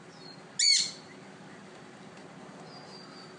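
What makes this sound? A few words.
parrot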